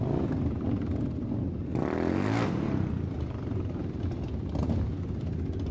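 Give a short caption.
A group of motorcycles with their engines running in a continuous rumble.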